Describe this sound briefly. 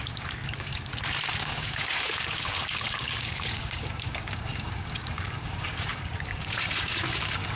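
Water splashing in short bursts during a bucket bath at a well: water is poured from a bucket and splashed onto the face and body.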